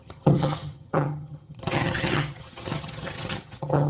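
A deck of tarot cards being shuffled by hand: papery sliding and slapping of cards in short bursts about half a second and a second in, then a longer shuffle around two seconds in.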